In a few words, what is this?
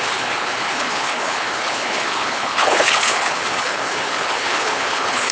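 fish splash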